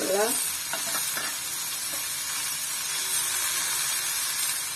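Pumpkin cubes frying in hot oil in a kadai, a steady sizzling hiss.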